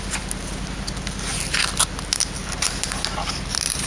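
Cuttlefish-bone casting mould being handled and bound shut, giving scratchy clicks and crackles, sparse at first and coming thick and fast from about halfway through.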